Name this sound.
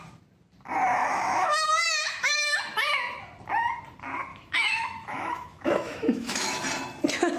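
dog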